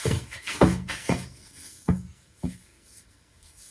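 Five knocks in quick succession over about two and a half seconds, each with a short low ring, after a brief rustle at the start; the second knock is the loudest.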